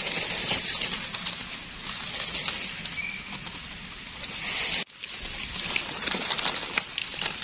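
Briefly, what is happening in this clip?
Rustling and crackling of dry forest leaf litter being walked through and handled, full of small clicks.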